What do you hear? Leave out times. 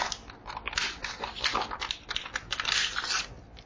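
Marker pen squeaking and scratching on a whiteboard in quick, irregular strokes as a line of text is written.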